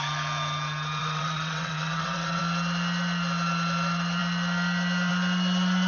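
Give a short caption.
Vintage Sunbeam Mixmaster stand mixer's electric motor running.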